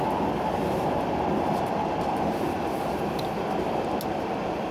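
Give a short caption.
E5-series Shinkansen heard from inside the car while braking into a station.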